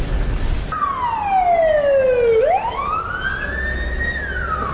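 A low rumble for about a second, then a fire engine's siren wailing in slow sweeps: a long fall in pitch, a rise, and another fall.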